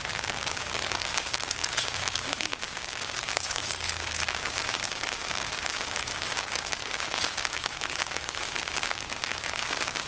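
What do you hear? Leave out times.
Steady rain, with many small drop ticks and a low hum underneath.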